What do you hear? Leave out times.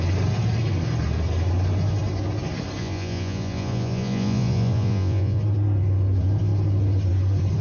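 Engines of demolition-derby pickup trucks running: a continuous low rumble that rises and falls in pitch as they rev.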